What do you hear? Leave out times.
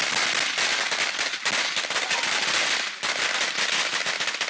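Ground fireworks going off in a rapid, continuous crackle of many small sharp bangs, loud and dense.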